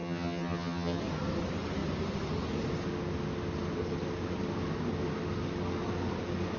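Steady background noise of a busy gym: a constant rumble and hiss, with a faint held tone joining about two and a half seconds in.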